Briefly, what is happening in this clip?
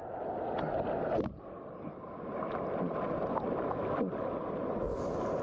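River rapids rushing and gurgling around a GoPro that dips in and out of the current, with muffled bubbling when it is under the water and splashing when it breaks the surface.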